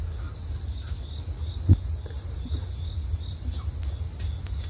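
Crickets chirring in a steady, unbroken high-pitched chorus, over a faint low rumble and a few faint clicks.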